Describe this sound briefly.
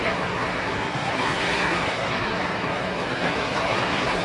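Steady wind and water noise at the waterside, with wind buffeting the microphone.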